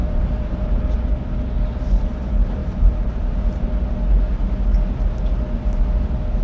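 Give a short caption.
Cabin noise of a bus cruising at about 75 km/h through a road tunnel: a steady low rumble from the engine and tyres, with a steady mid-pitched hum on top.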